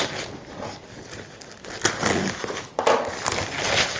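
Plastic courier mailer bag crinkling and rustling as a cardboard box is worked out of it, faint at first and picking up about two seconds in, with a sharper rustle about three seconds in.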